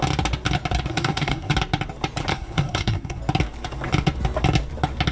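Popcorn kernels popping fast in a theater-style kettle popper, many sharp pops a second, with the kettle's stirring motor humming steadily underneath. The batch is in full pop, popped corn spilling over the kettle.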